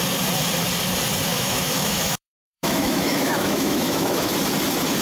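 Steady hiss and rumble of a ride-on miniature steam train under way, the small live-steam locomotive venting steam. The sound cuts out completely for about half a second around the middle.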